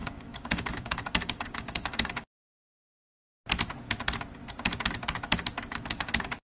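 Quick computer keyboard typing, a dense run of keystrokes lasting over two seconds, a pause of about a second, then a second run of about three seconds that stops abruptly.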